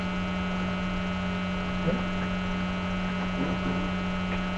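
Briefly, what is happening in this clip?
Steady electrical mains hum.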